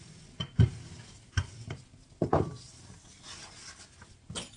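Wooden rolling pin working dough on a wooden worktop: a few sharp knocks roughly a second apart, the loudest about halfway through.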